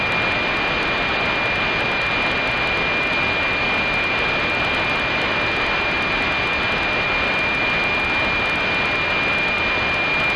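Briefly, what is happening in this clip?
NOAA-19 weather satellite APT downlink heard through a radio receiver: steady static hiss with a thin, steady high whistle running through it, the satellite's image subcarrier.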